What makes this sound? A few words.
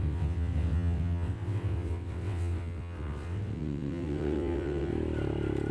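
motorcycle engine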